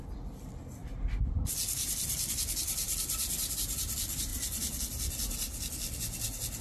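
Coarse salt shaken onto raw beef shanks: a steady gritty hiss with a fast, even pulse that cuts off about a second before the end. A dull thump comes just before it starts.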